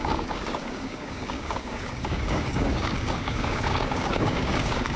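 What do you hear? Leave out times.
Mountain bike ride noise: wind buffeting the camera microphone with a steady low rumble, and the tyres and frame rattling over rough dirt trail.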